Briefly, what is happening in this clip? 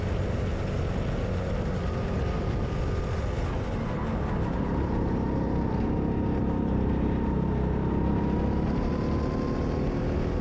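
Racing kart's engine heard from the driver's seat at race pace.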